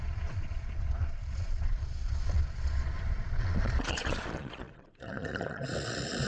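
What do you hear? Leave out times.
A small boat running across the water, its motor and the water against the hull making a loud, steady noise heavy in the low end.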